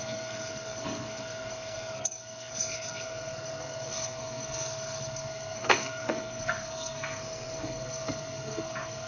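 Cam grinding machine humming steadily, with scattered light clicks and taps, the sharpest about two-thirds of the way through, as the camshaft and tooling are set up for indexing.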